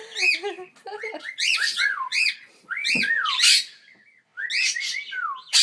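Cockatiel whistling a string of short notes that rise and fall in pitch, with a brief pause about four seconds in.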